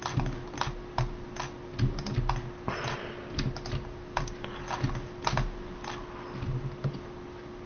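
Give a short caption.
Computer keyboard keys and mouse buttons clicking irregularly in quick clusters, over a steady faint hum.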